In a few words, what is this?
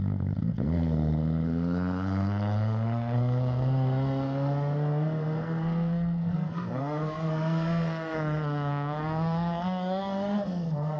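rally car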